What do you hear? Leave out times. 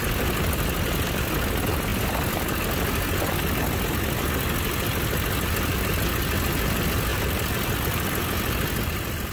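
Seven-cylinder Continental W-670 radial engine of a Waco UPF-7 biplane running at low power on the ground, heard from the open cockpit with the propeller turning.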